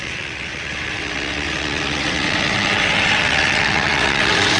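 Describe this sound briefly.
Heavy rotator tow truck's diesel engine running steadily.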